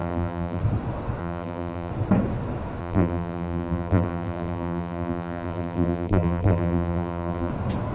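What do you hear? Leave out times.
Fireworks going off: irregular booms and pops, some in quick clusters.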